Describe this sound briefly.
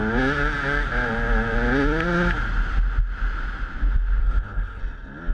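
Dirt bike engine being ridden hard.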